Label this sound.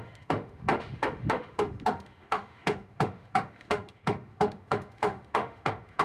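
hammer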